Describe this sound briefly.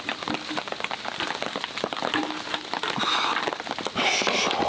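Rain pattering steadily on a tarp overhead, with scattered light wooden knocks and clatter from folding camp tables being set up.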